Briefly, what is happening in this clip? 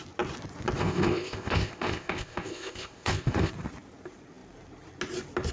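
Chalk writing on a chalkboard: quick taps and short scratching strokes as letters are formed.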